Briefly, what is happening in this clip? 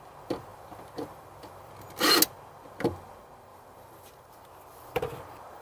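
Scattered light taps and clicks of a cordless drill and screws against a chrome courtesy-light bezel.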